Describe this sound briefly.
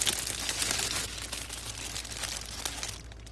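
Plastic food bags crinkling and rustling as they are rummaged through and pulled off a refrigerator shelf, over a steady low hum.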